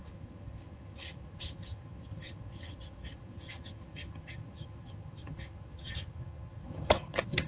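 Marker pen scratching on paper in short strokes as letters are written, faint. A few louder sharp clicks and taps come near the end.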